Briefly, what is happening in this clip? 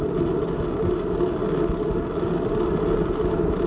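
Steady rush of wind on the microphone of a bicycle-mounted camera, mixed with road-bike tyre noise on asphalt, while riding.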